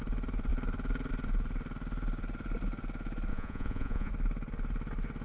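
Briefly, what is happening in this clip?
Dirt bike engine running steadily at low speed, heard from a helmet-mounted camera, with wind rumbling on the microphone.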